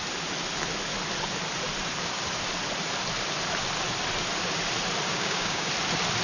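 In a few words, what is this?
waterfall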